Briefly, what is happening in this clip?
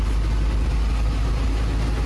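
Steady low engine and road rumble heard from inside a vehicle moving through traffic on a wet road.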